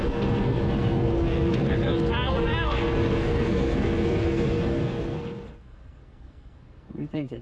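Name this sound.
outboard motor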